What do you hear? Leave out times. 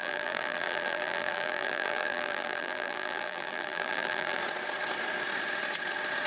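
Metal lathe running, its boring bar cutting inside the jaws of a small lathe chuck to true up the worn jaws.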